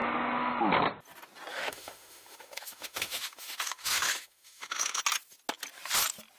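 Cordless drill running steadily as it bores into an epoxy-filled (JB Weld) bolt hole in a cast aluminium crankcase, then winding down in pitch after about a second and a half. Then metal taps clink and rattle in a plastic tray as they are sorted through in a toolbox drawer, with a few sharper knocks near the end.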